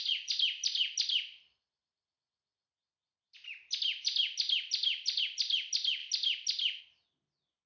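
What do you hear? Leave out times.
Bar-winged prinia (ciblek) singing.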